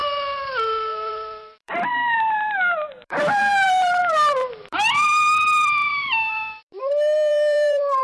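Wolf howling: a series of about five long howls in quick succession, each held and then falling in pitch at the end. Each howl breaks off abruptly.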